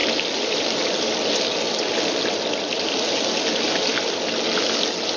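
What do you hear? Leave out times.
Oil bubbling and sizzling steadily in a wok as battered squid pieces deep-fry.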